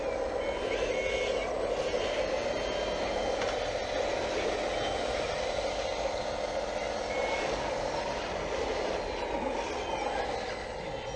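Whine of a 1/14-scale RC hydraulic wheel loader's electric hydraulic pump and drive, running steadily as the bucket works dirt. The pitch wavers with load and sags for a while near the end.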